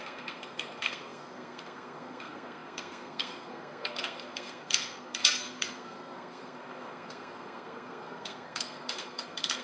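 Steel parts of an M1 Garand's barreled receiver clicking and clinking as they are handled by hand: irregular sharp metallic clicks, the loudest pair about four and a half to five and a half seconds in, and a quick run of them near the end.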